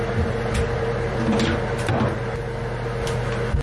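A front-loading laundry machine running with a steady low hum, while a few short knocks and clunks come from the machine door and a rope laundry basket being handled. The hum cuts off abruptly just before the end.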